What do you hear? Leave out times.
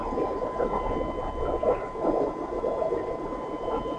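Aquarium water bubbling and trickling, a busy, flickering gurgle, with a faint steady high tone behind it.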